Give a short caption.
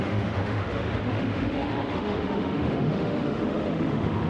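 Roller coaster trains running on their tracks, a steady rumble with riders' screams, changing abruptly several times.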